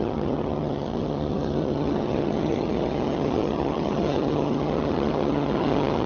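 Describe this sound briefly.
Steady roar of beach surf and wind buffeting the microphone, swelling and easing gently without a break.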